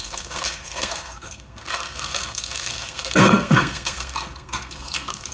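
Aluminium foil wrapped around a burrito crinkling as it is handled, with one louder rustle about three seconds in.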